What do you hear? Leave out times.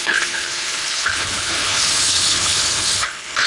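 Green soybeans, minced meat and red chillies stir-frying in a large wok.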